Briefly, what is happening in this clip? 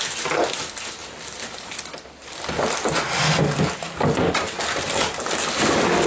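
Unpacking a cardboard box: its flaps rustle and a plastic-wrapped item is pulled out, with crinkling plastic and a few knocks of cardboard against the desk.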